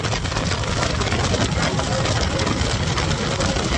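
Twin Suzuki 200 outboard motors running at speed with the boat planing, over a steady rush of wind and water.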